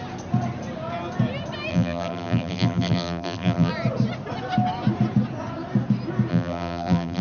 Sounds from the protest "March for our Lives" in New York City.
Zoom H6
New York, NY, USA, 24 March 2018